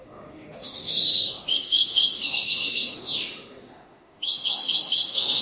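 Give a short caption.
Caged European goldfinch singing: four phrases of rapid, repeated high twittering notes.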